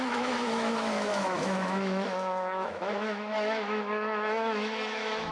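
Rally car engine running hard at high revs, its pitch dipping and climbing again as it lifts and changes gear. Just before the end it cuts abruptly to another car with a deeper rumble.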